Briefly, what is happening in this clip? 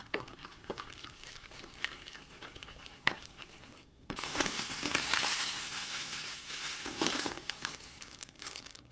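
Crinkling of plastic and rustling of dry panko breadcrumbs as gloved hands coat gimbap rolls in batter and crumbs, with scattered small taps and clicks.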